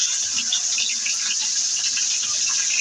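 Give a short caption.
Pork hitting hot oil with sautéed garlic and onion in a metal pan.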